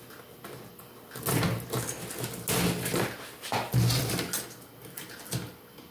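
Handling noises: rustles and short knocks as a DRO linear scale and its coiled cable are moved about on cardboard, with the sharpest knock about two and a half seconds in.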